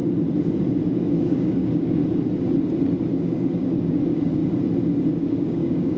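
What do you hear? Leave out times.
Steady cabin noise inside a Boeing 737-800 in flight: the low, even drone of its CFM56-7B turbofan engines and airflow over the fuselage, heard through the cabin.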